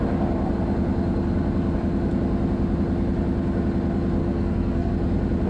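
ATV engine idling steadily while the machine stands still, with one constant tone and no change in speed.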